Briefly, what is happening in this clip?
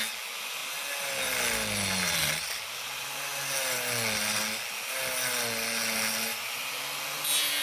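Makita angle grinder carving the dead wood of a Chinese elm: the motor's whine sags in pitch each time the disc bites into the wood and climbs back as it eases off, again and again, over the rasp of wood being ground away.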